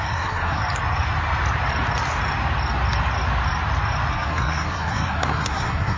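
An insect chirping steadily, short high chirps repeating about three times a second, over a low steady background rumble. A few light crinkles of a plastic snack wrapper being handled come near the end.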